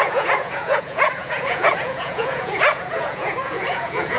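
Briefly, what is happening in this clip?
Dogs barking and yelping over the steady running of a dump truck's engine.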